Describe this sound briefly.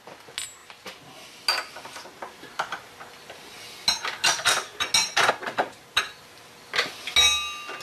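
Scattered clinks and knocks of metal tooling being handled at a vertical mill's spindle.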